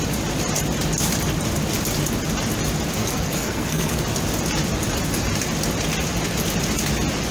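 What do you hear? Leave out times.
Steady rain falling, an even hiss with scattered small drop ticks.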